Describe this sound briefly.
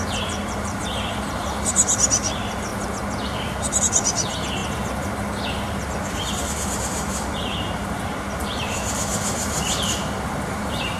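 Outdoor bird chorus.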